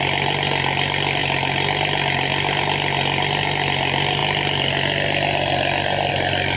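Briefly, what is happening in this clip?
BMW E90's N55 turbocharged inline-six idling steadily through a newly fitted VRSF catless downpipe, its exhaust note louder than stock.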